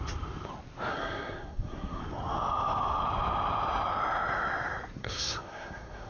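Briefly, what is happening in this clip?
Close-miked breathing into a microphone: a few short breaths.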